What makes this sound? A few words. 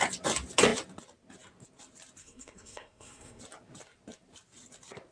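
playing cards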